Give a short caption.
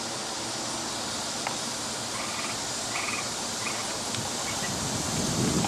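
Steady, high-pitched drone of insects, slowly growing a little louder.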